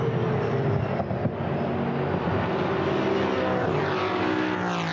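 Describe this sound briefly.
BMW M3 E92 race cars' V8 engines at full throttle, the pitch climbing through each gear and dropping at every upshift.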